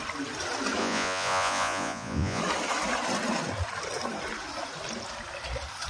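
Sea water washing and lapping against shoreline rocks in a steady rush that swells and eases, with a few low thumps of wind buffeting the microphone.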